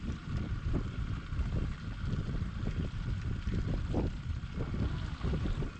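Wind buffeting the microphone with a heavy, gusty rumble, over a steady faint high hum.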